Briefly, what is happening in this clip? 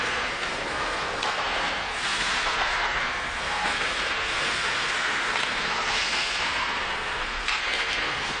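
Steady ice-rink noise during hockey play, with skates scraping the ice and a few faint knocks of sticks or puck.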